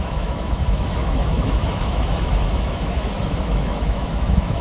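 Steady low rumble of a boat under way across choppy water, with gusty wind noise on the microphone.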